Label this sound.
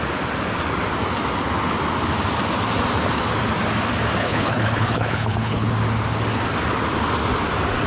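creek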